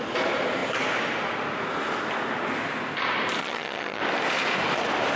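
Ice hockey play: skate blades scraping the ice and a few knocks of sticks and puck, over a steady noisy rink background. It grows louder a little past halfway.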